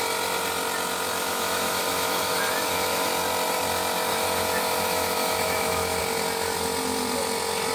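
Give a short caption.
A steady machine drone with constant whining tones that hold the same pitch throughout.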